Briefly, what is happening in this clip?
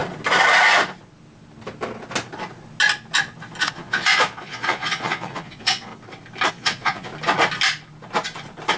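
Hard plastic toy-blaster parts being handled and fitted together.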